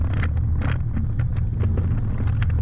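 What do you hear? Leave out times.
4x4 off-road vehicle driving along a rough gravel and dirt forest track: a steady low engine rumble with frequent knocks and rattles as it goes over the bumps.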